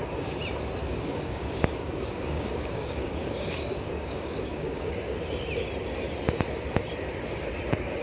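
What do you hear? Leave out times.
Evening outdoor ambience: a steady hiss of insects chirping, with a few faint bird calls and a handful of sharp clicks.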